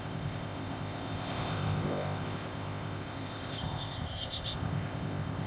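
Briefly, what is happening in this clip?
Road and engine noise inside a moving car's cabin in city traffic.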